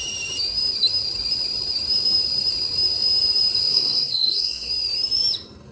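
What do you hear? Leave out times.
A high whistle: one wavering tone that slowly climbs in pitch.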